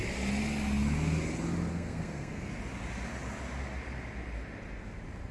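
A road vehicle drives past on the street, loudest in the first two seconds and then fading away.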